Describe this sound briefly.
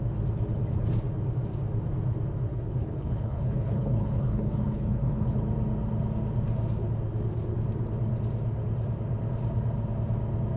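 Six-cylinder diesel engine of a 1998 MAN NG 313 articulated bus running under way, with a steady whine above the engine note.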